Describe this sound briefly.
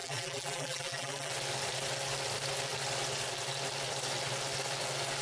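Gold oyster mushrooms, spinach and green onions sizzling in a hot oiled wok while being stirred with a plastic spatula, over a steady low hum.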